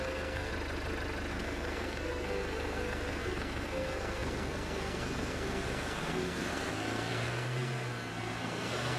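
Toyota Hilux pickup carrying a camper cell, its engine pulling under load as it crawls over a rough, rocky gravel track, with gravel crunching under the tyres. The engine note rises about two-thirds of the way through.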